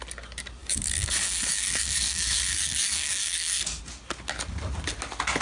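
Small clockwork wind-up motor of a novelty fun-face toy whirring as its spring runs down. It runs for about three seconds, stops suddenly, and is followed by a few light plastic clicks.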